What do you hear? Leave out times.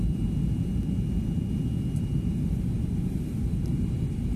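Boeing 737-800 jet cabin noise heard from inside the cabin: a steady, deep roar of CFM56 engines and airflow, with a thin, steady high whine above it.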